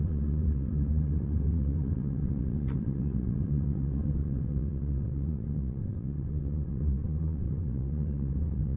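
Steady low rumble of engine and air noise inside an Airbus A320's passenger cabin, with a single sharp click about two and a half seconds in.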